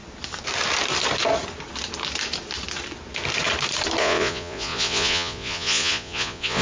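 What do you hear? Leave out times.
Plastic bags crinkling and a cardboard box rustling as bagged model shipping containers are unpacked by hand, in irregular crackles.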